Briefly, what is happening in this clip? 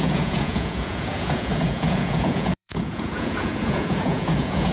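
Container freight train's wagons rolling past close by: a continuous loud rumble of steel wheels on the rails.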